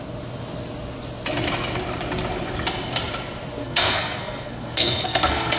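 Mechanical calf puller (calf jack) being worked to draw a model calf out: rattling clicks of the ratchet, bar and chains starting about a second in, a sharp metal clank about three and a half seconds in, then a quicker run of clicks and rattles.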